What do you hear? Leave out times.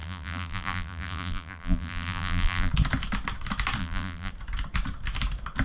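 Typing on a computer keyboard: fast, continuous runs of key clicks, broken by a few brief pauses.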